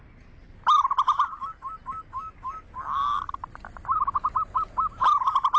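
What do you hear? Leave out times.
Zebra doves (local perkutut), male and female, cooing: bouts of rapid, staccato pulsed notes repeated over and over.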